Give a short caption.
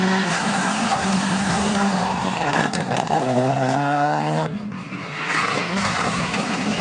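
Subaru Impreza WRC rally car's turbocharged flat-four engine revving hard, its pitch climbing and dropping again and again through gear changes, with tyre noise. The sound breaks off and changes character a few times as one short clip cuts to the next.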